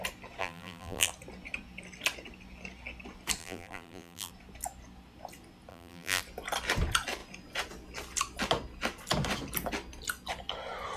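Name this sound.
slurping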